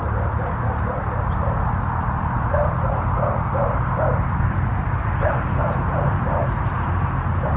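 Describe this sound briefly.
A dog barking in the distance, short barks in quick runs of three or four, repeated throughout.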